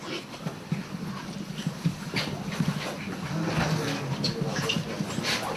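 Crowd in a packed room: low indistinct murmuring and shuffling, with scattered clicks and knocks of people and the camera being jostled.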